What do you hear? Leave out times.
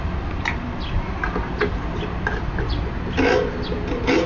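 Plastic fan parts handled and fitted together by hand: scattered small clicks and rubbing.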